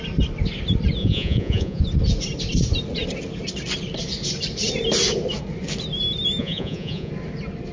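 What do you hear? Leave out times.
Young domestic chicks peeping, with many short high chirps overlapping throughout and occasional lower clucking notes.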